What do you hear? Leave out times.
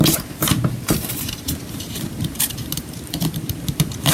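Origami paper being folded and creased by hand: faint, irregular crinkling and rustling, with short crisp clicks as the folds are pressed flat.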